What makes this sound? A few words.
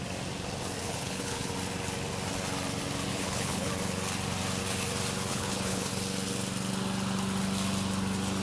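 lawn mower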